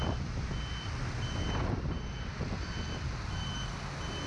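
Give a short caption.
A 150 cc scooter engine running with road and wind noise while riding in city traffic.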